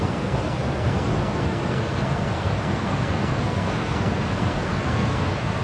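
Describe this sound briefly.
Slow river water flowing in a steady, even rush.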